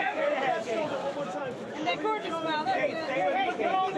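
Overlapping chatter of several voices: press photographers calling out at once, none clearly heard.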